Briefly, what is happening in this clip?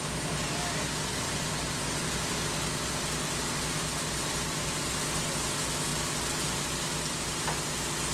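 An engine running steadily at constant speed, with an even low throb and a steady hum and hiss.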